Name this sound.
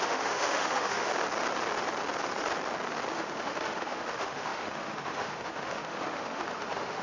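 wind noise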